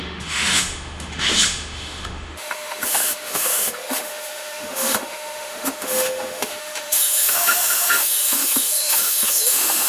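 A utility knife blade scraping and cutting through carpet in rough strokes. About two and a half seconds in, a cordless drill takes over, running with a steady whine and scattered clicks, loudest and hissiest in its last few seconds.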